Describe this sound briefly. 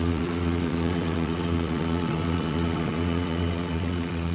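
Asphalt paver's diesel engine running steadily at close range, a continuous low drone.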